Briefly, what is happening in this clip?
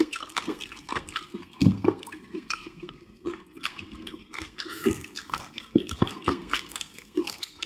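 Several people eating honey-glazed fried chicken.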